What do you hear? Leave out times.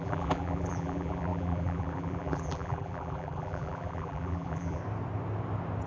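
Outdoor ambience: a steady low hum under an even rush.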